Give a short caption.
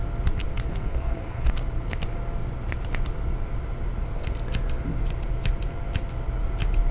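Hairdressing scissors snipping again and again in quick, irregular runs of crisp clicks, as in cutting hair, over a faint steady hum.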